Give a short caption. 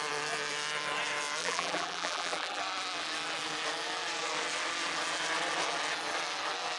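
Several 1600cc off-road race buggies, air-cooled VW flat-four engines, racing through a corner, their engines revving up and down and overlapping.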